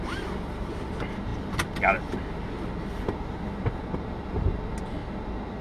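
Car seatbelt buckle latching with a sharp click a little under two seconds in, over the steady low hum of the car cabin.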